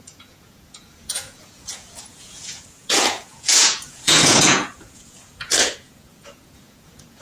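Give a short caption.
Scattered clicks, taps and rattles of hand work on a 1978 Yamaha SR500's throttle assembly as it is taken apart to disconnect the throttle cable.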